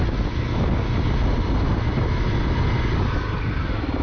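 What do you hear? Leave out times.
Motorcycle engine running as the bike is ridden, its pitch shifting as it speeds up and eases off.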